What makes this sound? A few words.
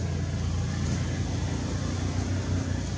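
vehicle engine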